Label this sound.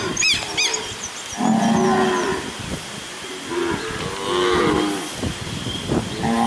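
cattle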